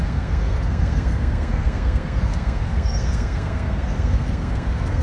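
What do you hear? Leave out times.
Steady rain falling on tree foliage over a low, steady rumble, with a bird giving short high chirps several times.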